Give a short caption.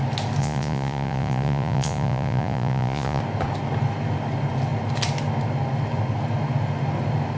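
Steady low mechanical hum of a kitchen appliance or fan.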